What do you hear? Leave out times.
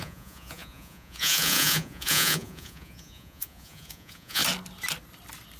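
Cordless drill driving a hex bit in a refrigerant service valve stem to run the valve closed: two short runs.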